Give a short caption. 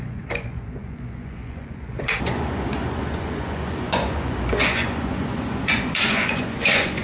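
A steel bar on the pinion flange of a Ford 8.8 limited-slip rear axle being levered round by hand, giving a dozen or so sharp metallic clicks and clanks at irregular intervals.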